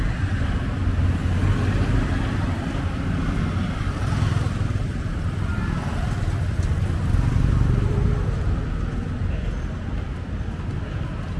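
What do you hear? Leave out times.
City street traffic: cars and motorbikes running past in a steady stream, with louder swells as vehicles pass close.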